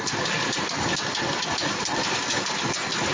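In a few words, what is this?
diesel engine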